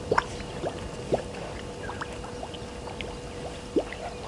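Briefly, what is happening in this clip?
Outdoor waterhole ambience: scattered short clicks and chirps over a steady faint hum.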